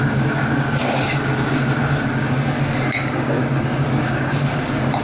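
A metal spoon clinking lightly against a glass bowl of batter a few times as a potato roll is dipped and coated, the clearest clink about three seconds in, over a steady low hum.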